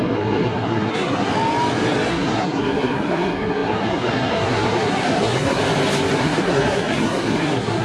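A pack of IMCA dirt-track modified race cars running laps together, their engines a loud, steady drone.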